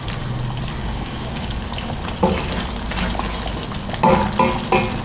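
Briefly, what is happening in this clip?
Tuna fish curry simmering in a black iron karahi, a steady hiss with scattered clicks.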